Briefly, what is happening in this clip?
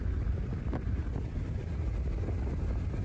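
Road and wind noise inside a moving car: a loud, steady low rumble.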